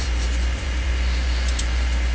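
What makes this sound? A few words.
computer mouse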